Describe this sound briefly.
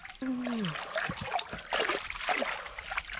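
Stream water splashing and sloshing in quick irregular bursts as a person wading waist-deep rummages with hands and a stick among submerged tree roots.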